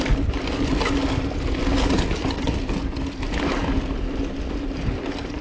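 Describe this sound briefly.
Mountain bike riding fast down a dusty dirt trail. Tyres crunch over loose gravel, with frequent knocks and rattles over bumps, and wind rushes over the camera microphone. A steady hum runs underneath.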